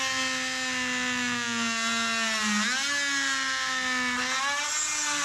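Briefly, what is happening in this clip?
Corded oscillating multi-tool running with a steady whine as its blade cuts an angled scarf into a 7/8-inch wooden hull plank.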